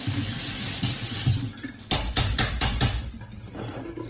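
Kitchen tap running steadily for about two seconds, then a quick run of about six sharp clinks and knocks from things being handled.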